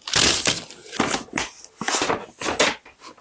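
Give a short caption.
Rustling and crinkling of a shopping bag and plastic-wrapped stationery as items are pulled out and set down on a desk. It comes in irregular bursts with short pauses and a few sharp taps.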